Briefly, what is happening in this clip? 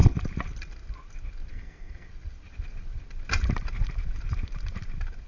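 Mountain bike descending a rocky trail: tyres crunching over stones with irregular knocks and rattles from the frame, chain and suspension as it hits rocks, over a constant low rumble.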